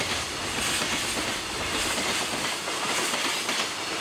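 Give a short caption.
An EF64 electric locomotive hauling a long freight train of container and tank wagons past.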